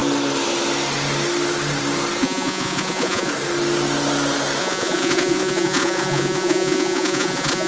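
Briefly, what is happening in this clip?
Simplicity 7350 upright vacuum's 12-amp two-stage motor running on carpet: a steady motor hum over rushing air, swelling gently now and then as the vacuum is pushed along.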